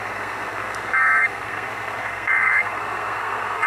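An emergency radio tuned to an AM station sounds the Emergency Alert System end-of-message: three short, harsh, buzzy data bursts about a second and a third apart, over steady radio hiss. These bursts signal that the alert broadcast has ended.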